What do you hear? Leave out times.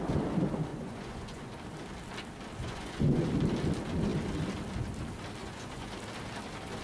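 Steady rain falling through a thunderstorm.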